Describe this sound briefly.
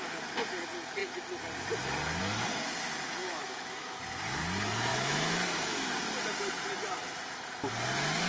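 Stock UAZ-469 off-roader's engine revved up and eased off over and over, about eight rising surges, as it works through deep mud in a struggle for traction.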